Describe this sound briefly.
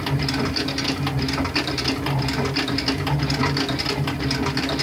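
Cowboy CB3200 cylinder-arm, triple-feed industrial sewing machine running steadily as it stitches a thick studded dog collar: a steady motor hum under a rapid clatter of needle strokes.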